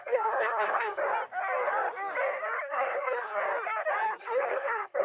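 A pack of young coonhounds and hound mixes (Redbones, Blueticks, Black and Tans) yelping and baying all at once: many high, overlapping cries that rise and fall in a continuous chorus, from excited pups crowding and jumping for attention.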